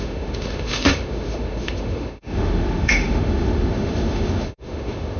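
A few sharp clicks as a bundle of dry spaghetti is handled, over a faint steady background of the simmering pot. The sound drops out twice, briefly.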